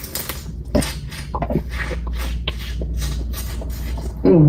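Mouth sounds of eating a boiled crawfish: a run of soft wet smacks and clicks as the meat is bitten and pulled from the shell. There is a brief hum of the voice about four and a half seconds in.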